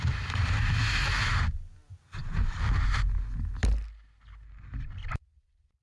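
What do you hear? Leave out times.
A 140 cm Barracuda 3D powsurf board, a snowboard ridden without bindings, running through powder, heard from the board's nose: a steady rushing hiss of snow over a heavy low rumble.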